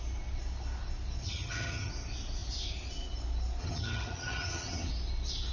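Small birds chirping in short, high, downward-sliding chirps, one about every second, over a steady low background rumble.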